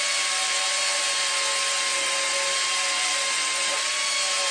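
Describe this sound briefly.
An electric drill spinning an abrasive flap wheel against steel pincers to sand off rust: a steady motor whine over a hiss of abrasion. The sound starts and stops abruptly.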